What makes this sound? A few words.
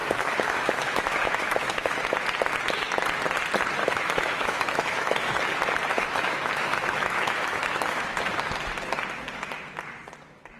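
audience applause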